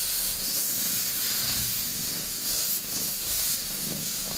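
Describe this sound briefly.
Bengal kitten purring faintly and steadily, very close to the microphone as it is stroked, with soft crackling rustles of its fur brushing the microphone.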